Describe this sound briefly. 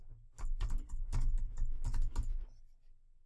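Typing on a computer keyboard.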